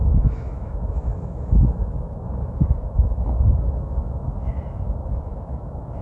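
Uneven low rumble of wind buffeting the microphone, with a few faint short animal calls at moments.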